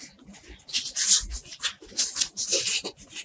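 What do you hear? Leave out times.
Disposable plastic gloves and cocoa-dusted rice-flour dough rubbing and rustling as hands wrap the dough sheet around a log of chocolate cream-cheese filling on a wooden board.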